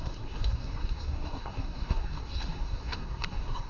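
Close-up chewing of soft garlic bread: irregular small wet clicks and smacks from the mouth over a steady low rumble.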